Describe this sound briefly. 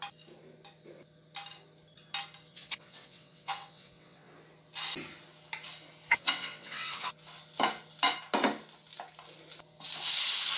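Kitchen cooking sounds.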